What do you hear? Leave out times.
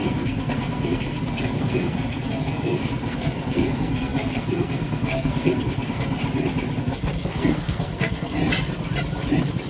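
1905 Hornsby-Akroyd 6.5 hp single-cylinder hot bulb oil engine running steadily with a regular beat.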